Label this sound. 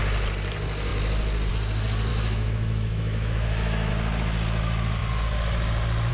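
van engine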